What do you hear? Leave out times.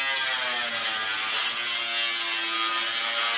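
Angle grinder with a cut-off wheel cutting corrugated sheet-metal roofing: a loud, continuous grinding whine whose pitch wavers as the wheel bites into the metal.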